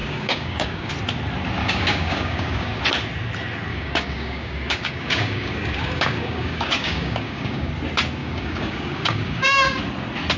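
Machete chopping the husk of a young green coconut held on a wooden block: about a dozen sharp chops at an uneven pace. About nine seconds in, a short horn toot is the loudest sound.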